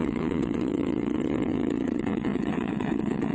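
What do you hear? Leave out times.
Engine of a large RC aerobatic model propeller plane, hand-started by flipping the propeller.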